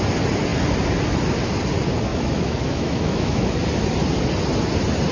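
Rough surf breaking steadily on a sandy beach, mixed with wind rumbling on the microphone.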